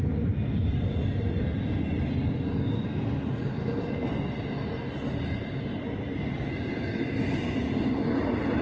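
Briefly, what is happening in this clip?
Intermodal freight cars of a passing train at speed: a continuous rumble and rattle of steel wheels on the rails. Thin high squealing tones from the wheels run over it, and the sound swells and eases as cars go by.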